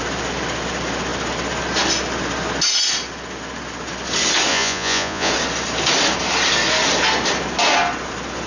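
Steel tubing and channel being scraped and clanked against a steel welding-table top: two short clanks, then a longer stretch of scraping and knocking from about halfway through. A steady machine hum runs underneath.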